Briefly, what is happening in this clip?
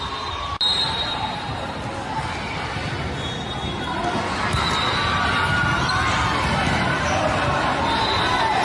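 Indoor volleyball play: the ball being struck and bouncing, short sneaker squeaks on the court, and spectators talking and calling out in a large, reverberant hall.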